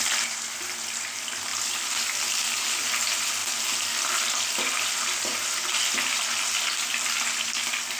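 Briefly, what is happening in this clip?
Green chillies and crushed garlic sizzling steadily in hot oil in a nonstick kadai, with scattered crackles from the tempering. A wooden spatula stirs them in the pan.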